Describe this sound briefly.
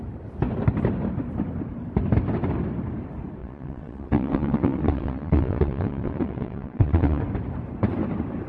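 Distant fireworks display.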